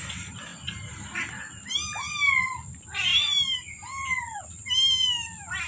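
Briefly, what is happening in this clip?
Young kittens, about 25 days old, mewing.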